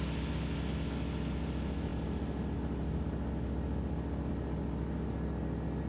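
Light aircraft's piston engine and propeller running steadily, heard from inside the cockpit, with a hiss that fades over the first second.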